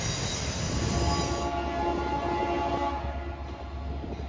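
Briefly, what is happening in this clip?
Freight train wheels squealing as boxcars roll past.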